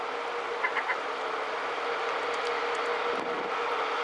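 Network Rail C2103 rail grinder approaching slowly from a distance: a steady engine hum with a held tone, growing slightly louder. Three short pitched calls sound about a second in.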